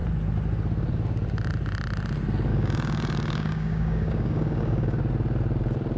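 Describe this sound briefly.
Vehicle engine running steadily at crawling speed, with several brief scraping noises.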